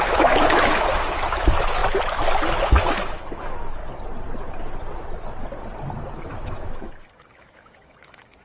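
Water rushing and splashing along the hull of a moving inflatable dinghy, loud for about four seconds and then quieter with a low rumble underneath. It cuts off suddenly near the end to near silence.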